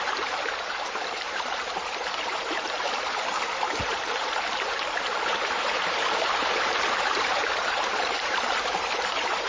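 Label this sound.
waterfall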